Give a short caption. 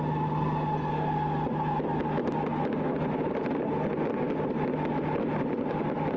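Fireworks display finale.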